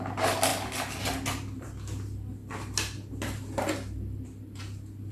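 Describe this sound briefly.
A makeup case and its palettes being handled: a string of irregular clicks, taps and knocks.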